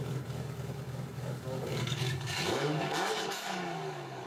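BMW E30's swapped-in 3.5-litre M30B35 straight-six idling through its W-Performance exhaust, revved once about two seconds in, then settling back to idle.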